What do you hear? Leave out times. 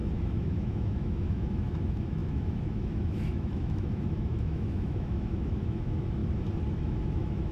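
Steady cabin noise of a Boeing 787-10 in flight: the low drone of its General Electric GEnx turbofans blended with the rush of air along the fuselage, heard from inside the cabin, with a faint steady hum running through it.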